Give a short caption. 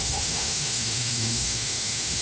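Compressed air hissing steadily through a gravity-feed spray gun as it lays the first coat of high-solid clearcoat.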